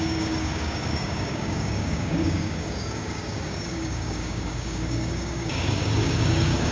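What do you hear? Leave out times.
Volvo B12BLEA articulated bus running, heard from inside the cabin: a steady low engine and drivetrain drone.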